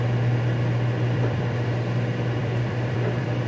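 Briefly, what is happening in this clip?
Microwave oven running while it heats a cup of water: a steady low hum with fan noise.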